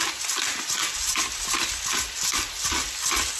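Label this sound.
pepper grinder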